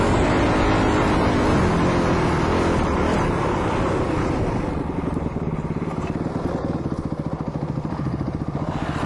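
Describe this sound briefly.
Dirt bike engine, heard from the rider's helmet camera, pulling up a trail with its pitch rising and falling as the throttle changes.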